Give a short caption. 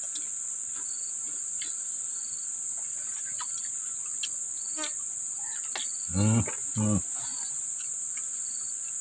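Steady, high-pitched chorus of insects, crickets or similar, running unbroken, with scattered faint ticks.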